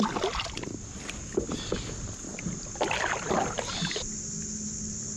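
A released bluegill splashing into the water, then several kayak paddle strokes dipping and pulling through the water.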